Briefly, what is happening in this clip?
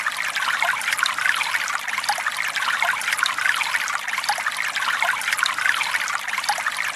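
Gentle flowing water trickling steadily, with many small splashes and no breaks.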